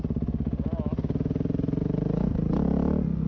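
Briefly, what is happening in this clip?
Dirt bike engine heard up close, revving up and down through the gears as it is ridden.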